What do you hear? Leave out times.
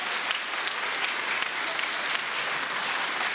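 Audience applauding.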